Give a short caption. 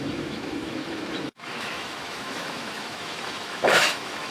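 Chicken carcasses handled and set down on a banana leaf.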